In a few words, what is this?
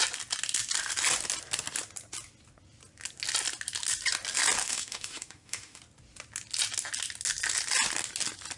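card pack wrapper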